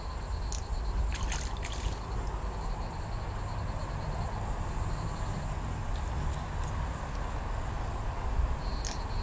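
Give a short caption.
Insects trilling steadily at a high pitch.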